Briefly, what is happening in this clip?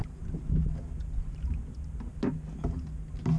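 Mariner outboard motor running steadily.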